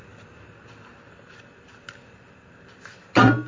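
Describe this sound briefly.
Scattered light clicks and crackles of a woven plastic-strap panel and a wooden stick being handled and fitted together.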